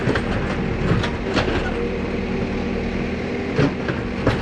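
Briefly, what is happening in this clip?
Backhoe loader's diesel engine running steadily under load while its backhoe arm digs, with irregular sharp clanks and knocks from the bucket and arm working in soil and stones.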